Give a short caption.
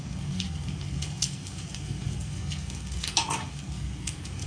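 Egg and chilli-garlic paste frying on a moong dal dosa in a frying pan: a light crackling sizzle, with a steel spoon scraping and tapping on the dosa as it spreads the topping, over a low steady hum.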